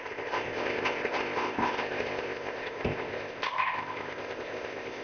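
A pot of collard greens simmering on a stove burner: a steady bubbling, sizzling hiss with a few light clicks and taps scattered through it.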